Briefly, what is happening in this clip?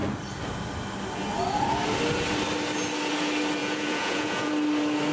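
Metro Trains Melbourne X'Trapolis electric train pulling out of the platform and accelerating.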